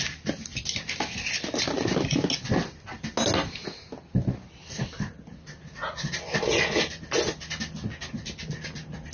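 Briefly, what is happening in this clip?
A dog panting.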